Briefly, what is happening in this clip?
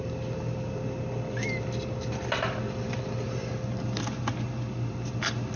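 Newborn Ragdoll kittens suckling and mouthing each other, making a few short, sharp wet clicks.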